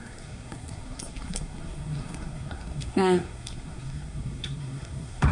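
A person chewing a mouthful of oatmeal, with soft mouth clicks. A short vocal sound comes about two and a half seconds in, and a knock near the end.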